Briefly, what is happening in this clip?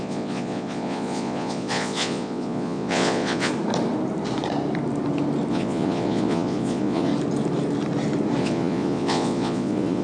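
Chef's knife slicing raw chicken breast on a wooden cutting board: soft wet cutting with scattered sharp taps of the blade and hand handling the meat, at irregular intervals, over a faint steady hum.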